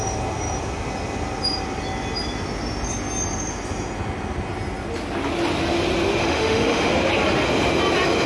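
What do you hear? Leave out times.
London Underground 1992 Stock Central Line train running into the platform.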